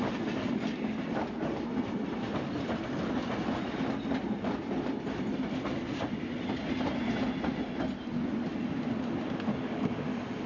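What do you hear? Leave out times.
A Belgian SNCB electric multiple unit passing close by, with a steady low running drone and its wheels clicking over the rail joints in a continuous clickety-clack.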